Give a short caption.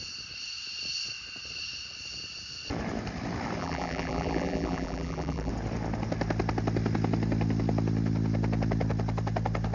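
A steady high whine.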